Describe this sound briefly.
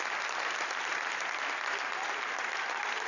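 Arena crowd applauding, dense clapping that slowly thins out and gets quieter.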